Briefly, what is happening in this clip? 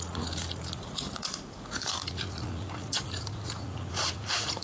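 Close-miked eating of a spicy Thai seafood salad.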